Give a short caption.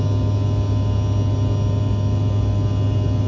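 Jet airliner cabin noise at a window seat in flight.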